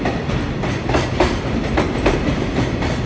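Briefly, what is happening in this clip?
Container flatcars of a freight train rolling past, the wheels clacking over rail joints with many sharp bangs from flat spots on the wheels.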